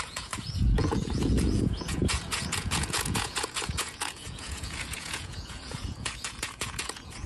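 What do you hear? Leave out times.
Coarse granular bonsai soil rattling and crunching in a small plastic pot as the pot is handled and jostled, in dense runs of quick clicks with a few low knocks.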